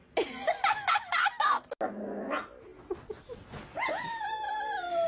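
Frightened dog whining: one long, high, drawn-out note that sags slightly in pitch, starting about four seconds in.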